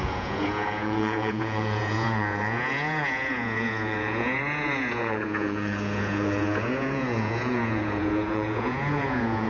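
A small speedboat's engine running flat out, its pitch rising and falling every couple of seconds as the boat circles and swerves past.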